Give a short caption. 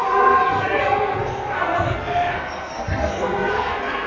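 Basketball bouncing on a hardwood gym floor during play, irregular thumps among the talk of a crowd of spectators, echoing in a large gymnasium.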